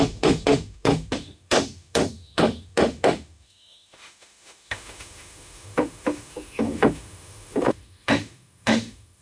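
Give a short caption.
Hammer driving nails into wooden wall planks.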